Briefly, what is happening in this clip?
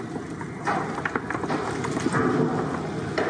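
Raw chicken pieces being mixed by hand with thick tandoori marinade in a large steel pan: wet squelching with irregular knocks and clatters of the pieces against the metal.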